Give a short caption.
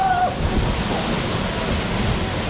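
Waterfall rushing steadily.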